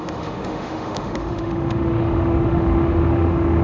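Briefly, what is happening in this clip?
Twin-engine jet airliner on the runway.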